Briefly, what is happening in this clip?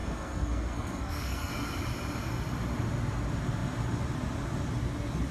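MTR East Rail Line MLR electric multiple-unit train running into the platform and slowing to a stop.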